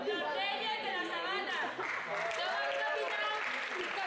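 Several voices talking and calling over one another, loud throughout, echoing in a large sports hall.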